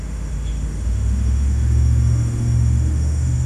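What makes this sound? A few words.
rumble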